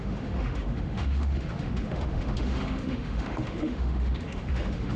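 Water lapping and splashing against the hull of a small wooden fishing boat, with an uneven low rumble and scattered small clicks throughout.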